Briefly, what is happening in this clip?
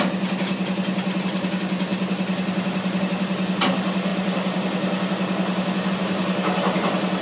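Diesel locomotive engine running with a steady low drone, heard from the outside walkway of the moving locomotive.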